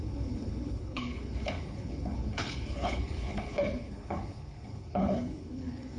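A metal spoon clinking against a glass bowl and a clay tajine while sliced onions and tomatoes are scooped out, about eight separate clinks; the two loudest come about three and a half and five seconds in.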